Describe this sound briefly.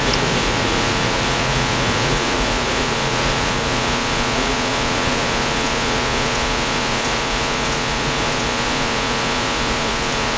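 Low, steady electrical mains hum: a buzz of many evenly spaced tones over a faint hiss, with no change through the stretch.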